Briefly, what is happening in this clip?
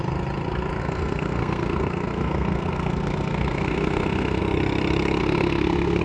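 An engine running steadily, its hum drifting a little up and down in pitch.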